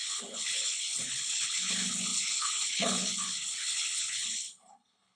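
Water running from the spout of a newly fitted hot-and-cold shower mixer valve, a steady hiss that cuts off suddenly about four and a half seconds in as the lever is closed. A short knock follows just before the end.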